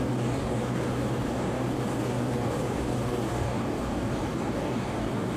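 Light single-engine propeller airplane's engine and propeller droning steadily, heard inside the cockpit as a constant low hum over an even hiss.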